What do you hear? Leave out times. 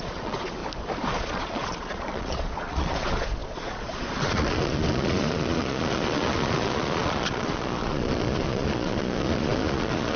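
Small surf waves breaking and washing through the shallows, with wind buffeting the microphone.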